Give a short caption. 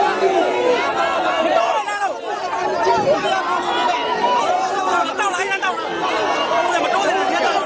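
Crowd chatter: many voices talking over one another at once, steady and unbroken.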